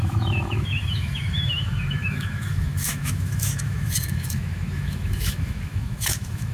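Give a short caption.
Hands and a steel hand trowel working garden soil while a squash seedling is planted.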